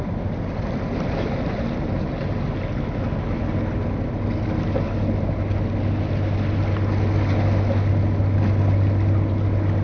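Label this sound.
ship engine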